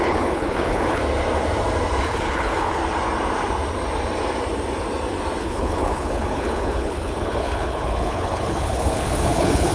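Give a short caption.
Jet engine noise of a Boeing 737-800's CFM56-7B turbofans as the aircraft flares and touches down.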